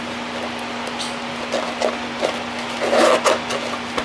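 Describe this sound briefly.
Hands handling a leather and canvas bucket bag and its leather cord strap.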